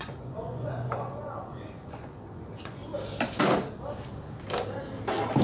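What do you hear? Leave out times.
Clicks and knocks of hand tools and metal parts while a Stihl MS 660 chainsaw is being taken apart on a wooden bench, around the carburetor.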